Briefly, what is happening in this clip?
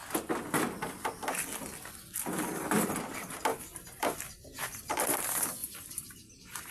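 Wooden planks knocking and clattering at irregular moments as they are lifted and stacked.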